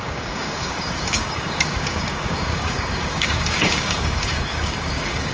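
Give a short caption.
Dry twigs and dead branches snapping and crackling under a person's feet walking through woodland brush.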